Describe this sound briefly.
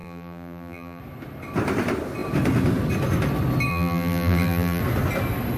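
Metra commuter train approaching, growing slowly louder.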